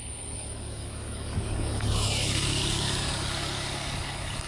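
Motor scooter passing close by and riding off along the lane. Its engine hum grows louder, peaks about two seconds in, then fades away.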